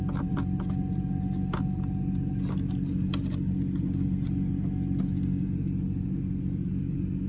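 A steady low engine-like rumble, with scattered light clicks and taps.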